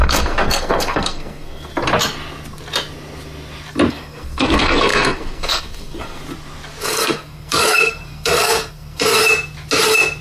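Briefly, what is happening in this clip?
A hand file scraping across the freshly hacksawed steel end of a Mossberg 500 shotgun barrel clamped upright in a vise, squaring the cut. A few uneven strokes come first.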